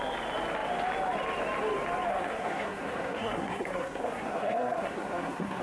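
Arena crowd noise: many voices talking and calling out over one another, with no single voice standing out.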